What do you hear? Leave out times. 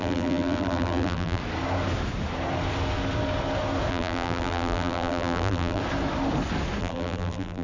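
Engine of a Ferrari-bodied water car roaring as it runs fast over the sea. Its pitch rises and falls as the throttle changes, with water rushing and spraying against the hull.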